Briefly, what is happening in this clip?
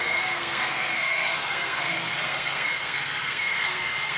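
Electric rotary polisher with a buffing pad running against an aluminum truck grill: a loud, steady high whine over a dense rushing noise.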